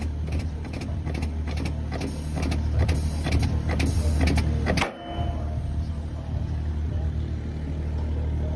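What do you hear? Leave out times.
A machine running with a steady low hum.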